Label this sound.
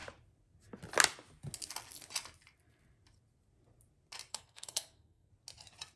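plastic packaging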